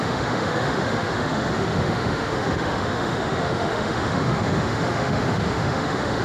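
Loud, steady rush of water pouring through the four open spillway gates of the Bhadra Dam and down the spillway face.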